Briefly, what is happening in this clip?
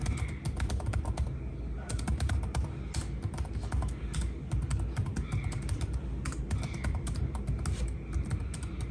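Fast, continuous typing on a laptop's built-in membrane keyboard: a steady patter of many quick, soft key presses with no pauses.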